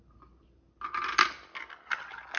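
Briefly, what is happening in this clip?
A plastic marble rolling around the funnel bowl of a VTech Marble Rush run with soft, regular ticks.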